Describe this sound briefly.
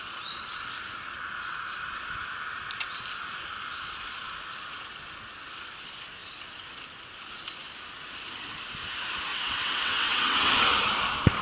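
Steady rushing noise of a bicycle rolling along a street.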